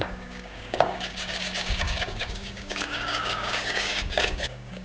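Wooden stirring stick scraping around a paper cup as it mixes thickened epoxy glue: a sharp knock about a second in, then a steady rasping scrape for about three and a half seconds.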